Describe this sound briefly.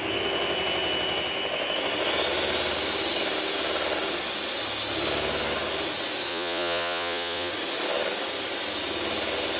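Electric hand mixer running steadily in a bowl, whisking a shake mix.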